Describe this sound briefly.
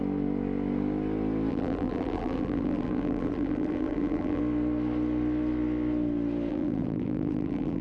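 Yamaha X-Ride scooter engine running through an aftermarket Tekamoto Trioval silencer under way.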